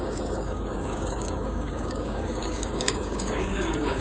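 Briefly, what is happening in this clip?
Handheld kitchen blowtorch on a gas canister burning with a steady hiss as its flame is played over oiled rabbit legs in a pan.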